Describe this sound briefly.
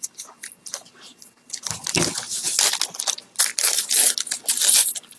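Small clear plastic jewelry bag crinkling as it is handled and opened, with light jingling of metal chain jewelry.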